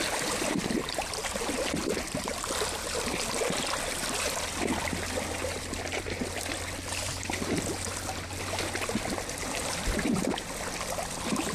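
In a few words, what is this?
lapping water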